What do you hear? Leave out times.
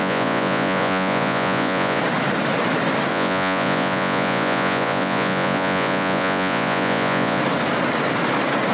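Steady, loud rush of water from a fast-flowing mountain stream cascading over rocks, with no breaks or changes.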